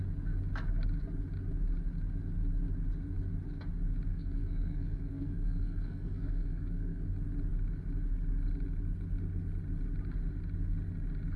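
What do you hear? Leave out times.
Truck engine idling steadily with a low rumble.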